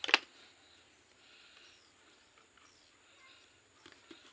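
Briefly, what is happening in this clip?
Hands working the bare roots of a ficus bonsai: faint rustling with a few crisp clicks.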